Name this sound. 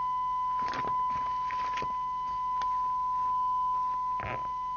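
CB radio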